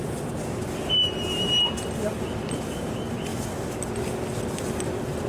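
A single clear, high whistled note about half a second in, held for well under a second, followed by a few fainter short high notes.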